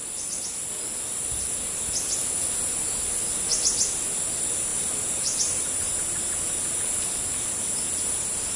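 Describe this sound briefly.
Tropical forest morning ambience: a steady, high-pitched drone from a chorus of crickets and cicadas.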